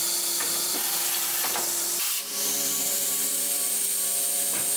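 Automatic metal-cutting lathe running: a steady mechanical hum and hiss with a few light clicks. About two and a half seconds in the sound changes abruptly, and a high steady whine joins the hum.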